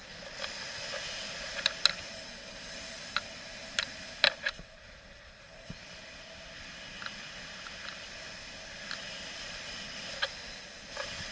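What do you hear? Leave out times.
Steady rush of flight airflow over an action camera on a paraglider, heard muffled through the camera housing.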